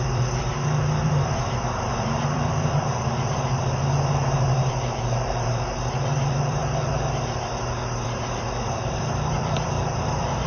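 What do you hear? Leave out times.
Night insect chorus of crickets.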